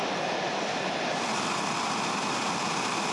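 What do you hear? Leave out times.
F-16 Fighting Falcon jet engines running on the flight line: a steady rushing jet noise with a thin high whine over it.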